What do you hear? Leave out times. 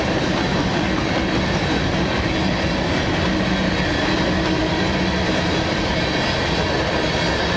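Covered hopper cars of a freight train rolling past close by: steady noise of steel wheels running on the rails, with faint steady ringing tones from the wheels.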